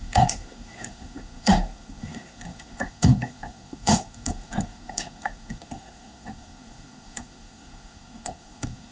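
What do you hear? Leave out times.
Lock pick working inside a Ruko rim cylinder lock: faint, irregular small metallic clicks and ticks spread out over the whole stretch.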